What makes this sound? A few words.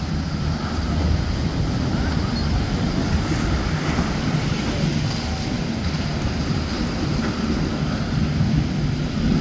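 motorboat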